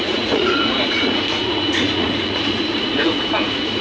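Supermarket background: a steady hum with two faint, constant high-pitched tones, and distant voices murmuring.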